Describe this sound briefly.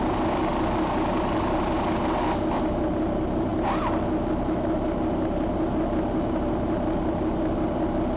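Paccar MX13 inline-six diesel engine running steadily.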